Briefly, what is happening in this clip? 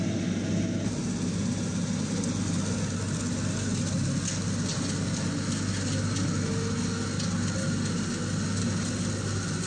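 Engines of harbour-works machinery running steadily, a constant low drone.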